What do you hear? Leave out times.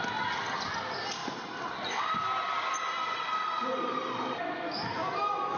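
Basketball game sound in a gymnasium: the ball bouncing on the hardwood floor amid raised, echoing voices of players and spectators, with repeated held calls through the hall.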